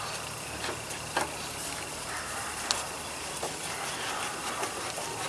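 A hand-held Phillips screwdriver turning a screw into the headlight mount of a 2003 Toyota Tacoma: faint scraping with a few scattered sharp clicks, over a faint steady high tone in the background.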